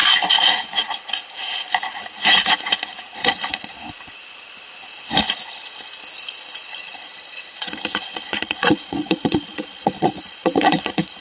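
Footsteps crunching through snow and brush, with twigs and branches crackling underfoot in irregular bursts.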